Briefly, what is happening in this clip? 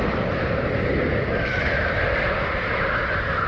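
Rushing wind buffeting a body-worn camera's microphone during a rope-swing free fall and swing.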